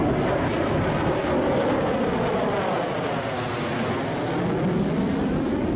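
Loud, steady jet aircraft noise as of a low fly-past, with a slowly sweeping, swirling tone.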